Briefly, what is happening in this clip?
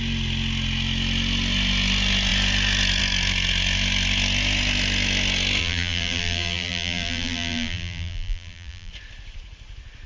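2017 Arctic Cat Prowler HDX 700 side-by-side's single-cylinder engine running hard with a steady hiss over it.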